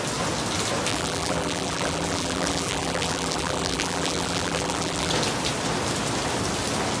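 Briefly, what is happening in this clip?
Steady rain falling: an even hiss with many single drop hits scattered through it.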